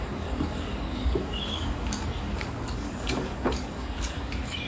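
Eating by hand: chewing and mouth smacks, with scattered soft clicks of fingers working rice and curry on plates.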